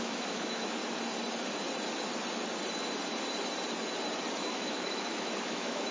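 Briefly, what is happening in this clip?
Rubber profile extrusion and vulcanization line running: a loud, steady hiss of machinery with a thin, constant high whine.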